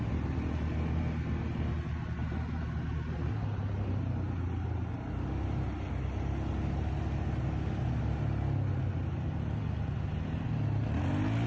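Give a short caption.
ATV engine running steadily while the quad drives over a muddy gravel trail.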